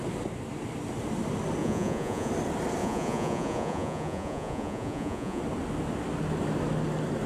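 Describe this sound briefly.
ScotRail Class 170 Turbostar diesel multiple unit running into the platform and coming to a stand, its underfloor diesel engines running steadily.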